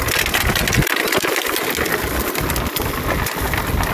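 Wind buffeting a phone's microphone: a low gusting rumble that drops out and returns every fraction of a second, with a few light knocks about a second in.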